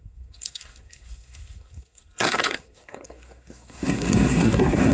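Hollow plastic ball-pit balls clattering and rubbing against each other and a plastic tub as a hand rummages through them, loudest for a couple of seconds near the end, with a single sharp knock about two seconds in.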